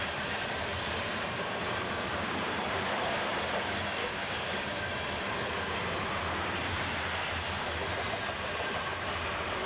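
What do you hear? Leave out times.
CN freight train's cars (tank cars, covered hoppers and boxcars) passing at about 39 mph: a steady loud rumble and rattle of steel wheels on rail.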